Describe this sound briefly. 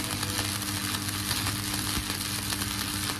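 Electric arc welding on thick steel tube.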